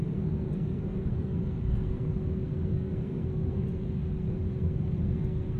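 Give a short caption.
Cabin noise of an Airbus A320-200 with its IAE V2500 engines running: a steady low rumble with a held hum over it, and a couple of faint ticks.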